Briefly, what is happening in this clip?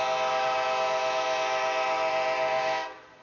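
An Amtrak F40PH diesel locomotive's air horn sounds a series of blasts for the grade crossing as the train approaches: two long blasts, shorter ones, another long blast.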